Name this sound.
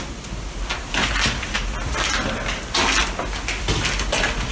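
footsteps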